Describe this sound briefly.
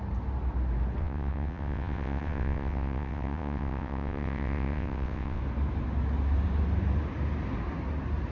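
Road traffic on a town street.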